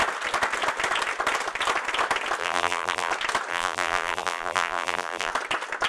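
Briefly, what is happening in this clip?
A roomful of people applauding: many hands clapping at once in a dense, steady patter.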